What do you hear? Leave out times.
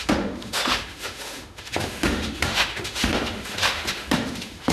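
Training swords striking shields and bodies in sword-and-shield sparring: a quick, irregular run of dull thunks and thuds, a dozen or more, with some room echo after each.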